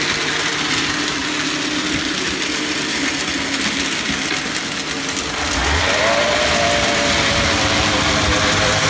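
TT scale model trains running on their track: a steady hiss of small wheels rolling on the rails and small electric motors, with a thin steady motor whine joining about five and a half seconds in.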